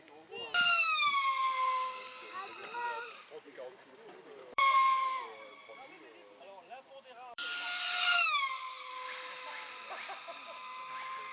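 Radio-controlled model airplane engine heard in three fast passes. Each pass comes in suddenly as a loud, high-pitched note that drops in pitch as the plane goes by, then holds a steadier tone.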